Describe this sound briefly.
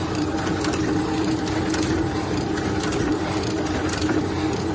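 Heidelberg GTO 52 single-colour offset press running while printing envelopes: a dense mechanical clatter with many quick clicks over a steady hum.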